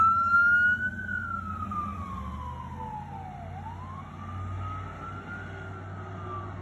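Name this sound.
siren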